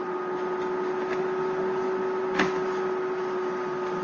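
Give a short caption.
Steady electrical hum with a few fixed tones, with scattered faint clicks and small handling noises.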